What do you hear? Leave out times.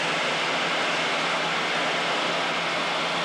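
Steady rushing noise inside a MiG-21 jet fighter's cockpit in flight: airflow over the canopy and the turbojet engine, with a faint low hum underneath.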